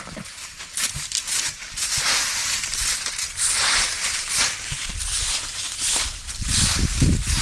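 Hand-tied straw broom sweeping dry leaves and grit over hard ground in repeated swishing strokes, with a low rumble under the strokes from about five seconds in.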